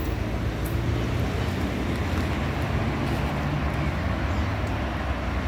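Steady low rumble of road traffic from a nearby avenue.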